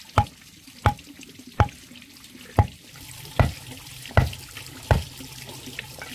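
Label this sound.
machete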